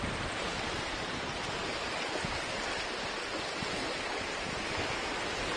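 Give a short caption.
Small lake waves breaking and washing onto a sandy shore: a steady, even hiss of surf with no single wave standing out.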